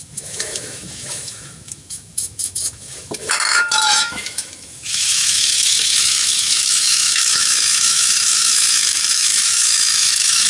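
A brush scrubbing the aluminium case of a Subaru 4EAT automatic transmission: a steady scratchy hiss that sets in about five seconds in. Before it come light clicks, with a short clatter of clinks about three and a half seconds in.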